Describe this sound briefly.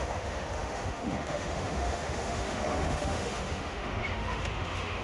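Steady road noise of a motorcycle being ridden: wind rush over the engine running, with no clear changes in pace.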